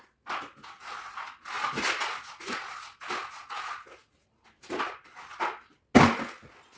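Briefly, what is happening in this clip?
Wallpaper being smoothed onto a wall by hand: paper rustling and rubbing against the wall in uneven stretches, with a few sharp knocks.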